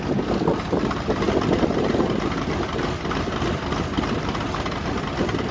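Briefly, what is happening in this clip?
Engine of a 1978 RAM AC Cobra continuation car idling steadily, heard from the open cockpit.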